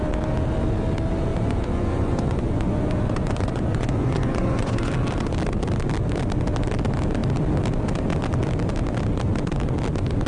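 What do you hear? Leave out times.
Kawasaki Z900's inline-four engine under hard acceleration.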